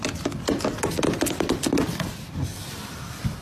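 Light, irregular taps of a small animal's paws on a wooden floor, several a second, stopping about two and a half seconds in.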